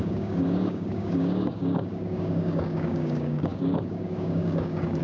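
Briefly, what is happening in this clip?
Motorboat engines running at speed, a steady drone with water rushing beneath.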